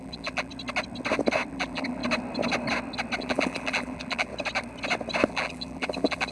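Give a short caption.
Red-breasted nuthatch nestlings shifting about in the nest, a continuous busy rustling and scratching with many small clicks, heard close up inside the nest cavity.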